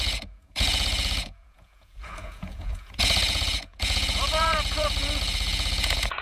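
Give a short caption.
Airsoft electric rifles (AEGs) firing full-auto bursts.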